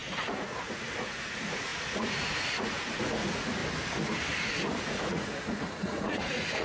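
Saddle-tank steam locomotive moving off slowly: a loud, steady hiss of escaping steam with slow, uneven exhaust chuffs.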